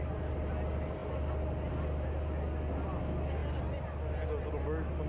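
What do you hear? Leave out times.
Motorboat running at speed: a loud, steady low engine drone with the rush of wake water along the hull.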